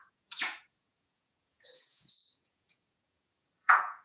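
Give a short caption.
African grey parrot calling and whistling in short separate bursts.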